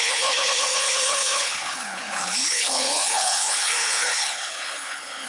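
1/8-scale nitro off-road RC buggies' small two-stroke glow engines running at high revs with a high-pitched whine. The pitch wavers constantly, drops briefly about one and a half seconds in and climbs again sharply, and the sound grows quieter in the last couple of seconds.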